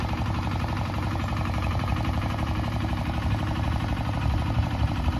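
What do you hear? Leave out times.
Single-cylinder diesel engine of a walking tractor (power tiller) running steadily while it ploughs a paddy field, its sound changing abruptly a few times.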